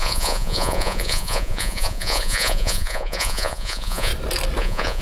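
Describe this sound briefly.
Close-up crunching and chewing as crispy pan-fried beef and vegetable patties are bitten and eaten, with a steady run of crackly bites and mouth sounds.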